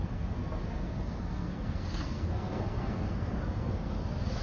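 Several motorcycle engines running close by, a steady low rumble.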